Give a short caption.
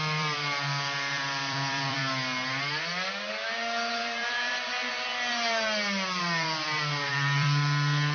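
Oscillating multi-tool buzzing as its plunge blade cuts through the fiberglass of a boat transom around the drain fitting. Its pitch rises and falls throughout.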